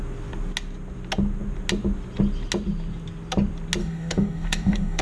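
A series of sharp metallic clicks, roughly two a second and unevenly spaced, from the chain brake mechanism of a Stihl MS 270 chainsaw being worked by hand during reassembly.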